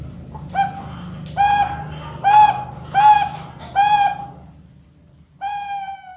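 Young perkutut bangkok (zebra dove) cooing: five short notes about a second apart, then a longer drawn-out note near the end. The call is that of a two-month-old juvenile still learning to sing.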